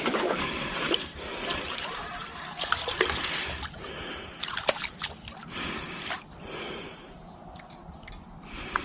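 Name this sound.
fish splashing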